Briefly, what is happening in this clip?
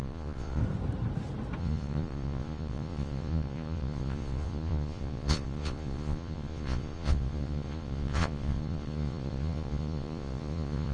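Belanger tunnel car wash heard from inside the car.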